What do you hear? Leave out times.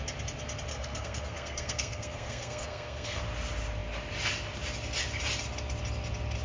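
Handling noise from a phone microphone pressed against a person's body: a low rumble with faint scratching and clicking, and a faint steady hum behind it.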